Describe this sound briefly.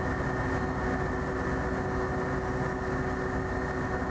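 Metra bilevel commuter train rolling slowly away through the station's switches, its wheels running over the rails, with a steady drone of an idling diesel locomotive on the next track.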